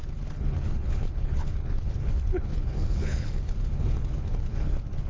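Steady low rumble of a moving vehicle heard from inside the cabin.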